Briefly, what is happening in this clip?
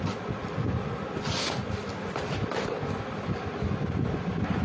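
Cardboard box being handled and slid on a hard floor.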